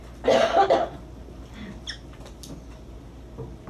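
A person coughing, a quick burst of two or three coughs about half a second in, into the arm held at the mouth.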